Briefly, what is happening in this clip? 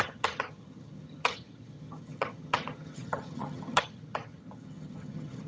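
Writing on a lecture board: a string of irregular sharp taps and light scrapes from the writing tool as each stroke is made, over a faint room hum.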